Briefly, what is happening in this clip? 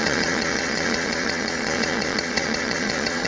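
Husqvarna 565 two-stroke chainsaw being pull-started.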